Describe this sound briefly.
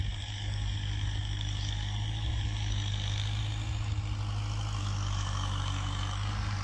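Farm tractor engine running steadily under load as it pulls a ridging implement through dry soil: a continuous low drone with a steady hiss above it.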